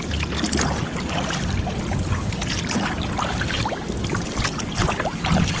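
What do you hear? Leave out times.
River water splashing and lapping against a kayak's hull as it moves through choppy water, with many small irregular splashes.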